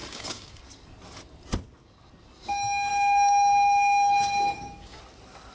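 A thump and a sharp knock from the cooler lid being handled, then a horn blowing one steady note for about two seconds, the loudest sound here, with a short ring-out as it stops.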